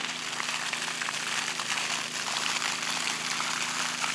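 Pressurised irrigation water spraying and splashing from a traveling irrigator's sprinklers and from an open pipe end being flushed of debris, with a steady low engine hum underneath.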